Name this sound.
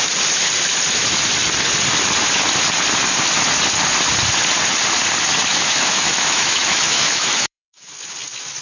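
rain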